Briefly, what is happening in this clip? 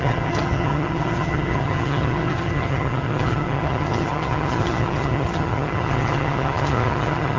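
New Holland T7.225's 6.7-litre six-cylinder diesel engine running steadily under load while pulling a five-furrow reversible plough through the soil.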